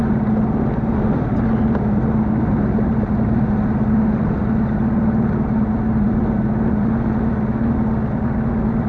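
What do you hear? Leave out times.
Outboard motor running steadily as a fishing boat cruises across a lake: an even drone that holds one pitch throughout.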